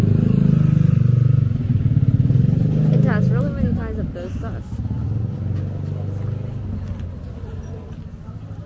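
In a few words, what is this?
vehicle engine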